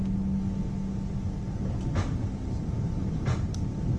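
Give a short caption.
Passenger train running along the line, heard from inside a 25T coach: a steady low rumble from the wheels on the rails.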